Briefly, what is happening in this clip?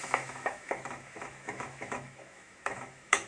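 Wet onion, tomato and cashew paste hitting hot melted butter in a kadhai.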